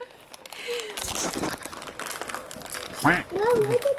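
Gift-wrapping paper rustling and crinkling as a present is unwrapped by hand, with a short laugh at the start and a brief voice about three seconds in.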